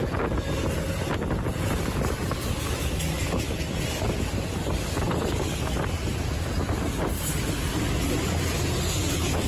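Freight train of autorack cars rolling past: a steady low rumble of steel wheels on the rails with scattered sharp clicks and clanks, and wind buffeting the microphone.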